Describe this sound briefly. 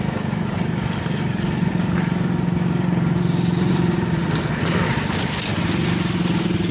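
Small motor-vehicle engine running steadily, with an even low hum.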